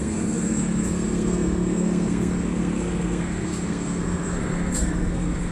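Steady drone of an electric RC model plane's motor and propeller in flight, with a thin high whine above it.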